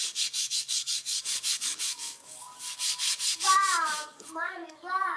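Brisk back-and-forth scrubbing on a concrete floor, about four strokes a second, working at dried residue stuck to the concrete, stopping about three seconds in. Then a high-pitched voice calls out three times, briefly.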